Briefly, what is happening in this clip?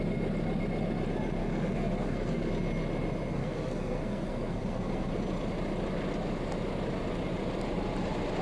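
Distant diesel locomotive and its passenger coaches running along the track.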